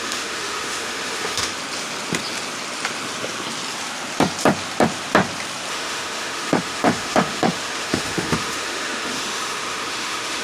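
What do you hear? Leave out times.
Hammer tapping on a small transformer's steel core laminations to knock loose plates that are stuck in place. The taps come in short runs.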